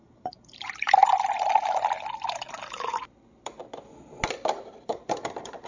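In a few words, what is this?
pouring water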